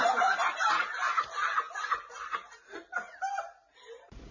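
A man laughing hard: a run of chuckles, loudest at first, that breaks into shorter bursts and stops shortly before the end.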